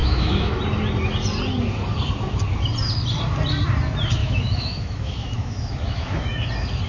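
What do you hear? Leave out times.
Small birds chirping in short, scattered calls over a steady low background rumble.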